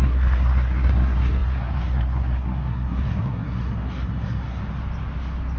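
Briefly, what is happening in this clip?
Wind gusting through the bare forest and buffeting the microphone.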